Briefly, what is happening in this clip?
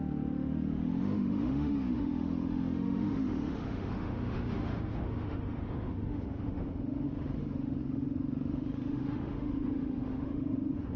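Off-road motorcycle engine running steadily while being ridden, heard up close from the rider's helmet.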